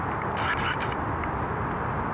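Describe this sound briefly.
Steady outdoor background hiss.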